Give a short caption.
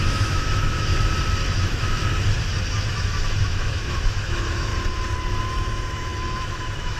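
Go-kart engine running at speed, heard from the driver's seat over a heavy low rumble of wind on the microphone.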